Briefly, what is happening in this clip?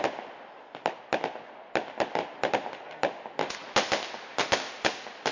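Fireworks display.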